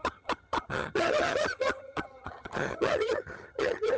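Several people laughing in repeated short bursts, with sharp clicks in between.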